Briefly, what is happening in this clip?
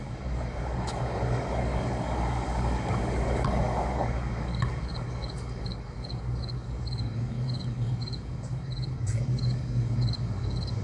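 A basketball bouncing on a concrete court.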